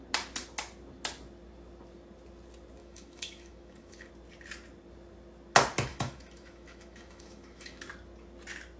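Eggs being cracked by hand into a stainless steel stand-mixer bowl: sharp cracks and taps of eggshell, a few right at the start and the loudest cluster about five and a half seconds in.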